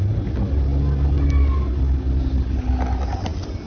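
A motor vehicle's engine running close by, a steady low hum that eases off slightly near the end.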